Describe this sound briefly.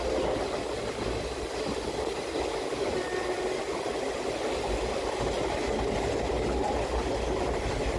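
Indian Railways express train heard from on board: the coaches rumble steadily and the wheels clickety-clack over rail joints.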